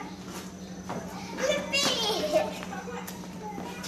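A young child's high-pitched vocal outburst, a shout or squeal lasting about a second, starting about one and a half seconds in, amid other people's voices.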